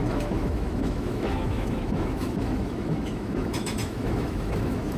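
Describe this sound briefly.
1896 Brownell streetcar rolling along its track: a steady rumble of wheels on rail with scattered clicks.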